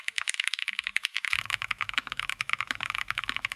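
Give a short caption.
Fast, continuous typing on a Fried Head 丹鹤 80 gasket-mount mechanical keyboard with factory-lubed 68 g BP Studio OS switches and GMK keycaps.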